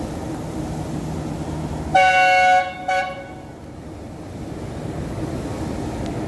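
Locomotive horn sounding two-toned about one and a half seconds in: one blast of about half a second, then a short second toot, over the steady rumble of the slowly approaching train.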